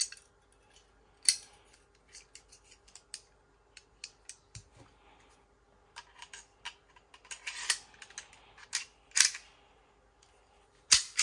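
Beretta 92X Performance pistol being handled and reassembled, the slide going back onto the frame: scattered small metallic clicks, with a few sharper clacks and two of the loudest near the end.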